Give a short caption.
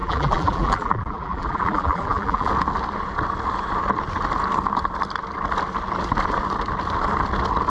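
Steady wind rush on the microphone over the rumble and rattle of a vehicle riding down a rough, rocky trail.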